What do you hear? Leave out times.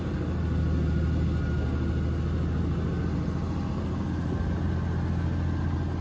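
Komatsu D85EX bulldozer's diesel engine working under load, its note shifting several times as the load changes.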